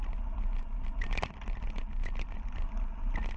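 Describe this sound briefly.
Mountain bike descending fast on a rough dirt road: a steady low rumble of wind on the camera's microphone and tyres crunching over dirt and stones, with frequent sharp rattles and clacks as the bike jolts over rocks.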